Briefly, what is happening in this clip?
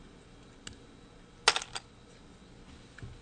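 LEGO plastic bricks being pulled apart and handled, giving sharp plastic clicks and snaps at irregular intervals, about a dozen in all.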